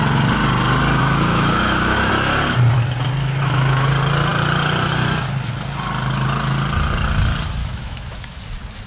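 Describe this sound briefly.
Motorcycle engine of a motorela passenger tricycle pulling away. Its steady note breaks briefly a few times as it shifts up.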